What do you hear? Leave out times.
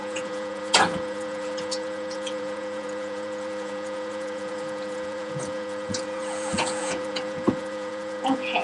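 A steady electrical hum of several fixed tones, with scattered light knocks and clicks of a sheet of cardboard being handled and cut on a newspaper-covered table.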